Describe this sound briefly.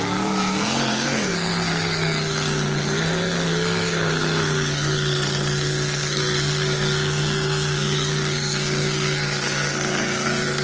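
Lifted Chevrolet square-body mega truck's engine running hard as it drives through a mud pit.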